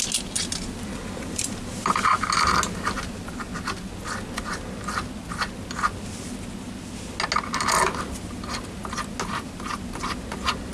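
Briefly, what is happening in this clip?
Small stainless steel Allen cap screws clinking together in the hand and against the steel chuck as they are dropped into the backplate bolt holes, in scattered bursts of light metallic clicks and jingles.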